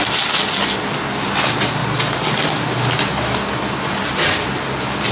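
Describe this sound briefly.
A metal spoon clinking and scraping against a dish and plate as chopped spring onion and celery leaves are scattered over an omelette: irregular small taps with light rustling.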